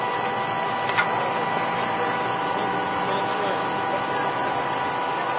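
An engine idling with a steady drone and a sharp click about a second in, with faint voices in the background.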